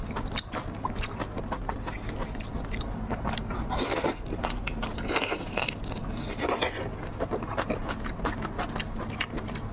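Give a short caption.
Close-up biting and chewing of braised cow intestine, with many short mouth clicks, over a steady low hum.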